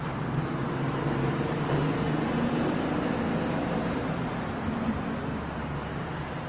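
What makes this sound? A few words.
vehicle engine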